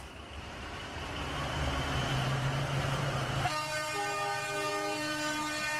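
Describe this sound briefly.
CFR LDH diesel-hydraulic locomotive passing with a passenger train: the engine rumble builds as it approaches.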